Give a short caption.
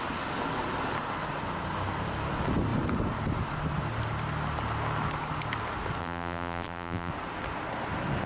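A freight train's loaded coal hopper wagons rolling steadily past beneath a bridge, giving a continuous rumble of wheels on rail with a few sharp clicks.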